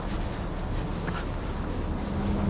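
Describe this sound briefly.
Wind buffeting the camera microphone: a steady low rumble that grows stronger.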